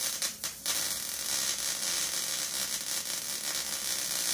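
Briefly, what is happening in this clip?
Wire-feed welder welding a steel bracket to a car's floor pan.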